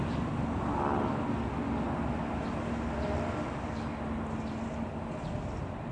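Steady low engine-like rumble with a steady hum that stops about two-thirds of the way in, and a brief rise in level around half a second in.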